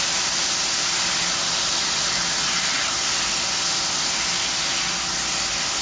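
Marinated beef strips sizzling in hot oil in a frying pan as they are stirred with a spatula: a steady frying hiss.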